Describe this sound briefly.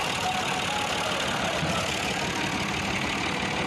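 Tractor diesel engine running steadily as it powers the hydraulic tipping trolley unloading soil.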